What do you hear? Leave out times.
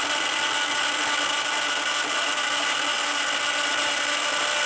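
Small electric motor of a toy spin-art painting machine running steadily, spinning the paint card under its plastic dome with an even whirring hum.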